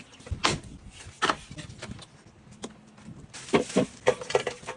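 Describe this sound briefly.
Kitchen handling sounds: a run of separate knocks and clatters against a stainless steel pot and bowl, with running tap water and splashing as raw beef tripe is washed by hand in the sink.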